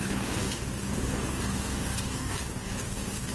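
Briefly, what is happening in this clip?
Zero-turn riding mower's engine running steadily under load as its deck blades cut and shred brush. Scattered sharp cracks and knocks come through as stems and sticks are struck.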